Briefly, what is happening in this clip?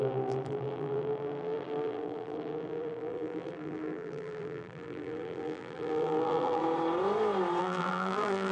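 Drift car engine running steadily.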